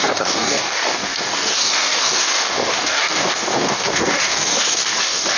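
Wind buffeting the microphone over choppy water rushing and splashing against a surfski's hull as it runs downwind.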